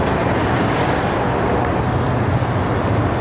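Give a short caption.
Steady high-pitched insect chorus, crickets or similar, shrilling over a low steady hum and tape hiss.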